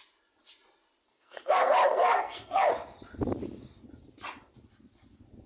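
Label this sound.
dog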